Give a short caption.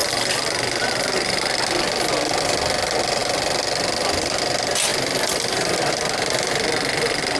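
Film projector running.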